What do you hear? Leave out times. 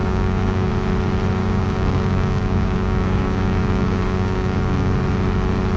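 Quicksilver Sport 2S ultralight aircraft's engine and propeller running steadily at constant power, an even, unchanging drone.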